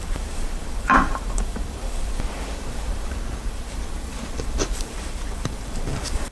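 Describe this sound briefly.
Hand-tool workshop sounds.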